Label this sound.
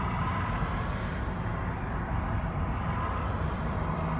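truck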